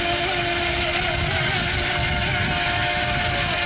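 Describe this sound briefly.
FT007 electric RC speedboat running flat out on water.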